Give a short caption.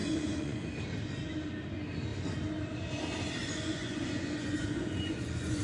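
Union Pacific double-stack container train passing at close range.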